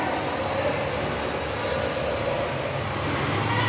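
Steady low rumble and hiss of room background noise with no distinct events.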